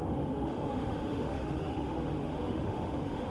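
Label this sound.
ship engine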